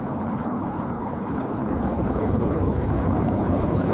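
A JNR Class DE10 diesel-hydraulic locomotive's V12 diesel engine running as it approaches at low speed, the low rumble growing louder about halfway through.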